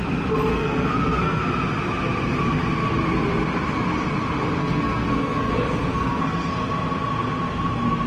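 Seoul Subway Line 9 train pulling into the station: a steady rumble of wheels on rail, with a high whine that slowly falls in pitch as the train slows.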